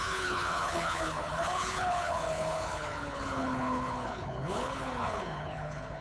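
Modified drag-racing golf cart's engine revving hard as it launches and wheelies down the strip. The pitch swings up and down and sags gradually, then two quick throttle blips come about four and a half seconds in.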